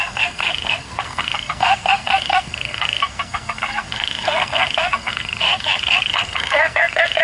Frogs chirping, Insects called, Small ecological pool
Zoom H2n MS+XY
Puli Township, 桃米巷11-3號